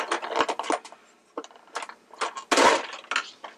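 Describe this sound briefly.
A small pointed pry tool scraping and clicking against a glued-on rubber cap at the centre of a merry-go-round's top, in many short, irregular bursts with brief pauses, as the tool works under the cap's edge to pry it loose.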